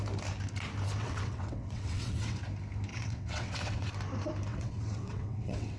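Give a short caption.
Scuffing and rustling of a person in breathing apparatus crawling across a concrete floor, with a few sharp clicks and knocks, over a steady low hum.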